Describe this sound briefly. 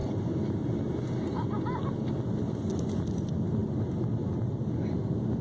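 Steady low rumble of a car driving slowly, engine and tyre noise heard from inside the vehicle.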